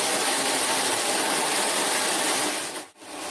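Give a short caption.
Electric mixer grinder with a stainless steel jar running, grinding leftover cooked rice into a paste.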